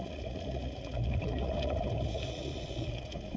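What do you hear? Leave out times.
Muffled underwater water noise through an action camera's waterproof housing.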